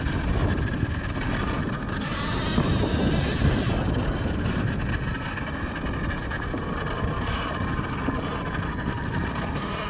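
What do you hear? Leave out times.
Surron Ultra Bee electric dirt bike being ridden over dirt and leaves: the electric motor's whine rises and falls with the throttle over a steady rush of wind and tyre noise.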